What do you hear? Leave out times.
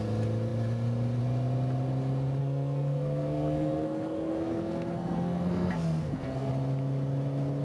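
A car engine driven hard on a race circuit.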